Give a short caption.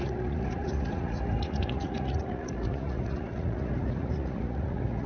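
Shingle pebbles clicking and crunching as a gloved hand picks a stoneware bottle out of them, over a low rumble. A thin steady hum starts just after the opening and holds throughout.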